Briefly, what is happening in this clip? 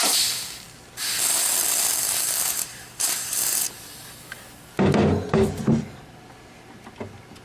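Aerosol freeze spray hissing onto the TV's degaussing thermistor to chill it: a short burst.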